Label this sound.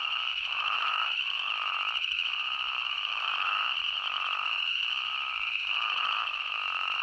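toad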